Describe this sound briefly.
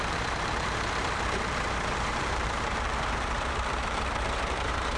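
Vintage Ford tractor engines running at low revs as the tractors pass close by in slow procession, a steady engine hum.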